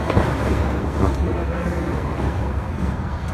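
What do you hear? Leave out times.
Heavy tarp being pulled and tugged over a load, with rustling and a few dull thumps, against a steady low hum and indistinct voices.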